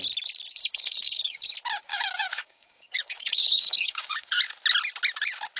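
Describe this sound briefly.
Sped-up film dialogue, the voices pitched up into rapid, squeaky chipmunk-like chatter.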